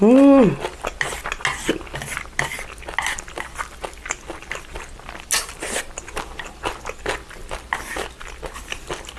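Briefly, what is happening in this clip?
Close-miked chewing of stir-fried glass noodles, with a steady run of small wet clicks and smacks from the mouth.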